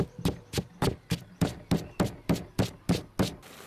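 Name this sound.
mortar and pestle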